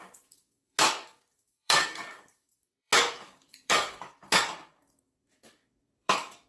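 Hammer blows on the steel of a torch-cut bracket on a front axle tube, knocking the cut bracket off. There are about seven heavy strikes at an uneven pace of roughly one a second, each ringing briefly. A fainter tap falls between the later ones.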